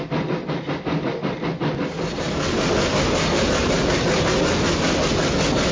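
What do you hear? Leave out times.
Narrow-gauge steam train running at speed.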